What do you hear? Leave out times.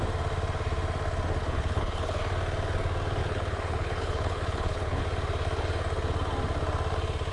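KTM adventure motorcycle's engine running steadily at low speed while the bike is ridden slowly, without hard revving.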